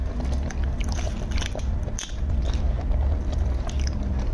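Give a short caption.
Close-miked ASMR eating sounds: the shells of large red shrimp crackling and tearing as they are peeled apart by hand, mixed with biting and chewing, many small clicks and crackles throughout.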